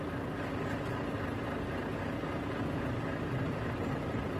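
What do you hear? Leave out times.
Side-loader container truck's diesel engine running at raised revs to power the trailer's hydraulic crane arms while they lift a shipping container.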